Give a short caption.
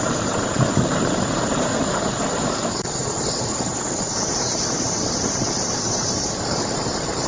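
Dense, steady high-pitched insect chorus.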